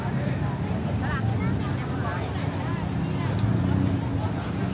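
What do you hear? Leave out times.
Busy street sound: many people talking at once over motor traffic.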